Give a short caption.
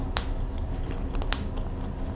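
Close-up chewing of a bite of baked mooncake, with about five sharp, wet mouth clicks spaced irregularly through the chewing.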